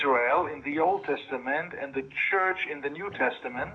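A man speaking continuously, with the thin, narrow sound of video-call audio.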